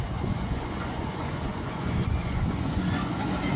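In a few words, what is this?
train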